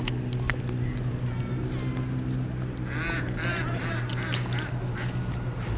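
A quick run of honking waterfowl calls about two and a half to three and a half seconds in, over a steady low engine hum, with a few sharp clicks near the start.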